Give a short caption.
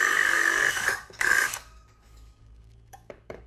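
Cordless drill boring a hole through the thin sheet-metal flange of a lamp base.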